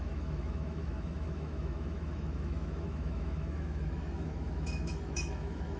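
Handheld gas torch flame hissing steadily while it heats a lump of sodium metal, over a constant low hum. A couple of faint clicks about four and a half seconds in.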